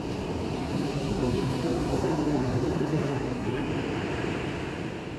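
Sea surf: a steady rush of breaking waves that swells to a peak about halfway through and then eases off.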